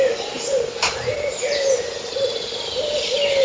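A bird calling a repeated low hooting note, about two short notes a second, with a single sharp click about half a second in.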